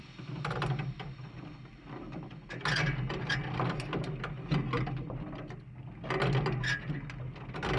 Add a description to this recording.
Quadruple contact microphone recording of a metal frame of a tent. Blowing wind forces the metal construction to crack and clank in complex and interesting ways. A little bit of distant traffic hum is also resonating here and there throughout the recording. Recorded with ZOOM H5.